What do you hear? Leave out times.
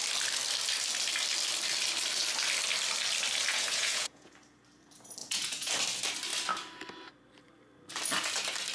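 Bathtub tap running full, water pouring onto the bottom of a nearly empty tub.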